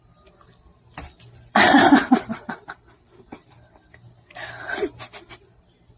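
A person laughing off camera: a short burst of pulsing laughter about one and a half seconds in, then a quieter one about four and a half seconds in.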